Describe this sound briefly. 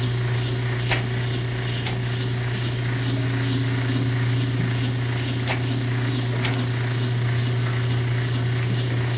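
Motor-driven petting arm of a home-built cat-petting machine running: a steady low hum with a quick, even ticking from its mechanism and a few separate clicks.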